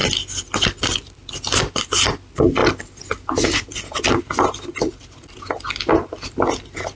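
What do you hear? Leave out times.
A deck of round oracle cards being shuffled by hand.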